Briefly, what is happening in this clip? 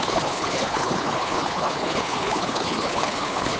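A stream running steadily: an even wash of flowing water.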